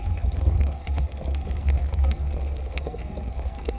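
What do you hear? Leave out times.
Muffled underwater sound from a speargun-mounted camera in its housing as the gun is swum over a reef: a low rumble of water moving past the housing that swells and fades irregularly, with scattered faint clicks.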